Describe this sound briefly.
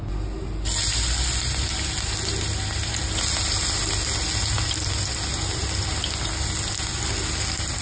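Sliced garlic sizzling in hot oil in a stainless steel frying pan, stirred with a wooden spatula that knocks and scrapes against the pan now and then.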